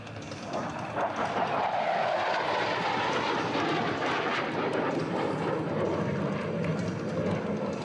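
Engine noise of a USAF Thunderbirds F-16 jet making a low pass. It swells about half a second in, sinks slightly in pitch as the jet goes by, and eases off in the second half.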